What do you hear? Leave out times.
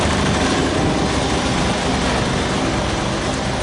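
Isuzu Giga heavy truck's diesel engine idling steadily, growing gradually fainter.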